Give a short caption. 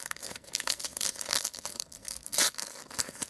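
Crinkling and tearing of a trading-card pack wrapper being handled and opened, a dense run of quick rustles and rips.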